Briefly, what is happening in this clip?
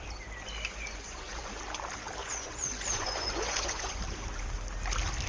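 Kayak gliding on a shallow river: water trickling and splashing around the hull.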